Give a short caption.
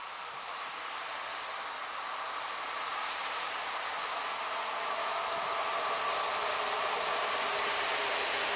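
An intercity passenger train hauled by an EP08 electric locomotive approaches and runs past.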